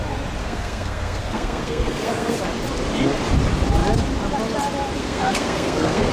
Field recording is one thing to do during siesta.
Beware of the dog!